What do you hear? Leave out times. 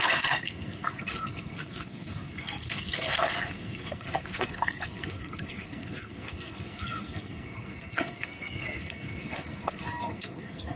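A hooked fish thrashing and splashing at the water's surface as it is pulled in on a bamboo fishing pole.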